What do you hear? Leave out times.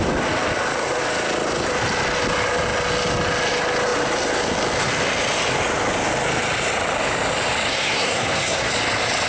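Eurocopter EC135T2+ helicopter in a low hover and hover-taxi, its twin turboshaft engines whining and its main rotor and Fenestron shrouded tail rotor making a loud, steady rush.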